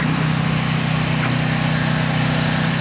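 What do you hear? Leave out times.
An engine running steadily at an unchanging pitch, a low even hum.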